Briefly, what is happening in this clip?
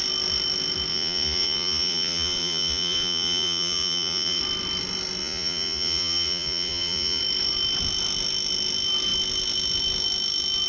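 Level-crossing warning signal ringing steadily and without a break.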